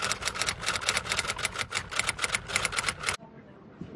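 A rapid, even run of sharp mechanical clicks, about seven a second, that stops abruptly near the end.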